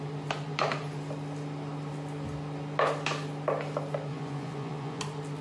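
A spoon knocking and scraping against a metal saucepan as mash is served onto a plate: a handful of short clinks, the loudest about three seconds in, over a steady low hum.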